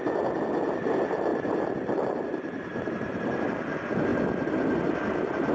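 Boeing 737-800's CFM56 turbofan engines during the landing rollout: a steady loud rushing noise with a high whine that falls slightly as the jet slows on the runway.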